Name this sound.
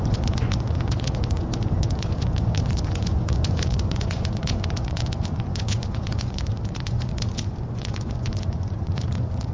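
fire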